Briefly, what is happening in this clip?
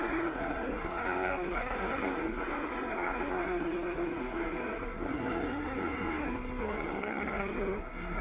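Triumph Daytona 675's three-cylinder engine at track speed, its pitch climbing through the revs and falling back over and over with throttle, gear changes and braking, with several sharp drops. Air rushes steadily over the microphone underneath.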